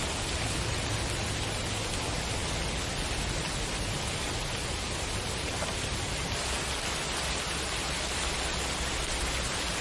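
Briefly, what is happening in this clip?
Steady rain falling, an even hiss with a low rumble beneath it.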